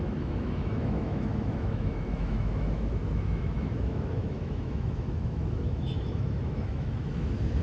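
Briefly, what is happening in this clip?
Avianca Airbus A320-214 passing overhead in its climb after takeoff.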